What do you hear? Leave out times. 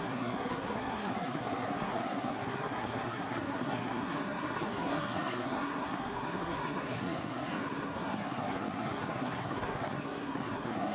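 A loud, steady engine drone runs throughout, like a motor vehicle idling.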